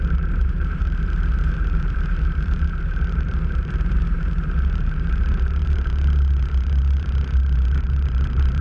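Motorcycle engine running steadily while riding at road speed, a loud, even, low-pitched drone with no changes in pace.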